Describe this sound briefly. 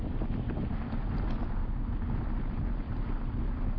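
Wind rushing over an action camera's microphone as a mountain bike descends fast down a rough track, with the bike rattling and clicking over the ground.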